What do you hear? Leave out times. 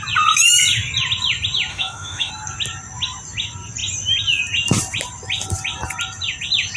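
Birds chirping: a rapid, steady train of small chirps.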